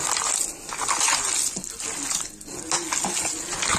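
Hands kneading wet ground pork mince in a stainless steel bowl, making irregular squelching and slapping sounds, with one sharp knock about three seconds in.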